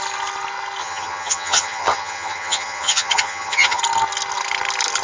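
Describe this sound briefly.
Scattered clicks and knocks of a food processor's plastic housing and a screwdriver being handled during reassembly, over a faint steady hum.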